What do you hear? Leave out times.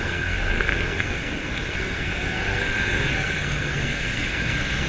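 Kymco Agility 50cc scooter engine running while ridden, its pitch rising and falling several times as it speeds up and eases off, over a steady hiss of road and wind noise.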